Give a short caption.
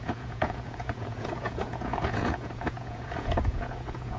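Scattered light clicks and taps of handling.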